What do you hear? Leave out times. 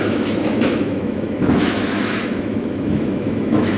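A steady low mechanical hum.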